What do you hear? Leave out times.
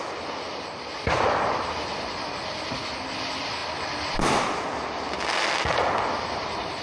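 Aerial firework shells bursting in a display.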